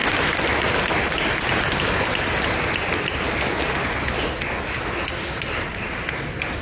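Congregation applauding: a dense patter of many hands clapping that slowly dies down toward the end.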